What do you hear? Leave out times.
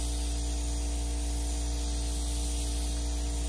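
Paint spray gun hissing as it sprays paint onto a canoe hull, over a steady motor hum from the air supply.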